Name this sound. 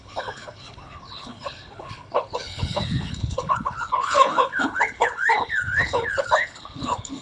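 chicken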